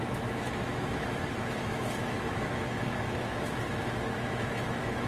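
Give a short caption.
Steady mechanical hum and hiss, with a few faint ticks.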